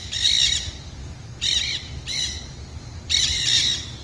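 Nanday parakeets (black-hooded parakeets) calling in four short bursts of rapid, high-pitched repeated notes, each burst under a second long.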